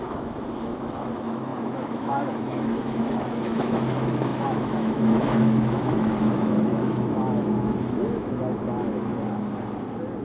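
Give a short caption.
Motorboats running at speed past the shore.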